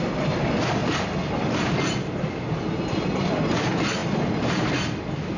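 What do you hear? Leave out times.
Container freight wagons rolling past on jointed track, their wheels clacking in repeated sets over the rail joints over a steady rolling rumble.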